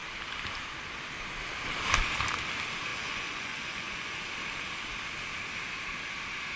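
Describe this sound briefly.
Whitewater rapids rushing steadily around a kayak, with loud sudden splashes as the boat drops through waves and water breaks over it.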